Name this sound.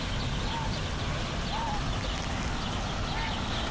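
outdoor ambience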